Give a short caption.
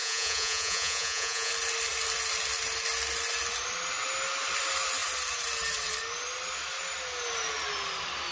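Angle grinder cutting around the weld of a rusty 8-inch yard-tractor rim, which spins on a shaft like a lathe under the disc. A loud, steady whine whose pitch sags and recovers now and then.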